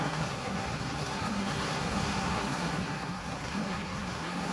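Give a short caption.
Steady rain falling on a car's windshield and body, heard from inside the car: an even hiss with a low, dull drumming underneath.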